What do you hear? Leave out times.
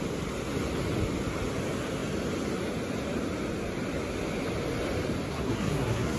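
Rough sea surf at high tide, surging and breaking against rock stacks and cliffs in a steady, continuous wash.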